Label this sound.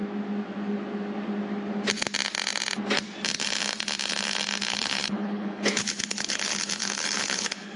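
MIG welder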